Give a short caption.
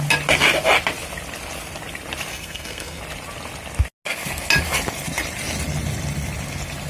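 Metal ladle scraping and knocking against the sides and bottom of a metal cooking pot while stirring chicken karahi, over a low sizzle of the gravy.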